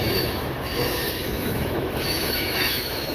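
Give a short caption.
Norfolk Southern freight train passing close by.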